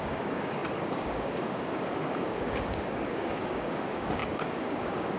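Shallow river water rushing steadily over rocks and cobbles: the Virgin River flowing through the slot canyon. A few light clicks sound over it, the sharpest about four and a half seconds in.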